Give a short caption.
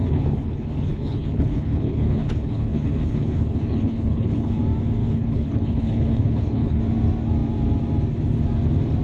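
Engine and road noise of a moving vehicle heard from inside it.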